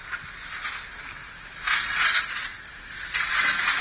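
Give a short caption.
Hummer H2's tyres crunching over loose rock and gravel as it crawls down a rocky gully, with sharp clicks of stones knocking and popping under the tread. The crunching comes in a few short bursts.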